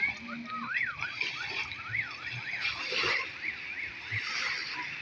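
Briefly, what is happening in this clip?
Small waves washing and splashing onto a sandy shore.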